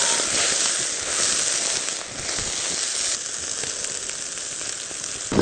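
Pieces of offal sizzling on a wire grill over a charcoal fire, fat crackling and spitting. The sizzle turns briefly louder about five seconds in.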